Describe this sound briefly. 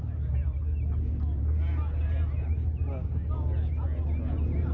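A car engine idling with a steady, deep rumble, with indistinct voices over it.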